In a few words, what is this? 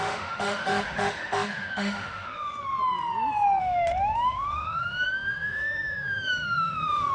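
siren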